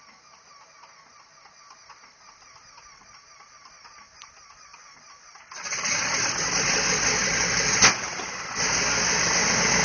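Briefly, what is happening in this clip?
B-17 Flying Fortress's Wright Cyclone nine-cylinder radial engine starting.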